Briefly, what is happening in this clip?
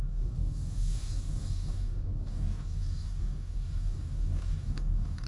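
Steady low rumble of tyres and road inside the cabin of a 2023 Volvo XC40 Recharge, an electric SUV driving slowly, so there is no engine note.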